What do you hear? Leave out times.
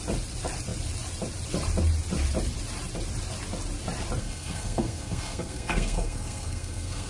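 Spatula stirring and mashing fried vegetables and boiled potato in a wok over a steady sizzle, in repeated short scraping strokes.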